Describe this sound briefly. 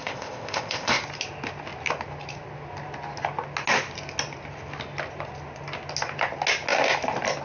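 Stiff clear plastic blister packaging crackling and clicking as it is handled and opened by hand.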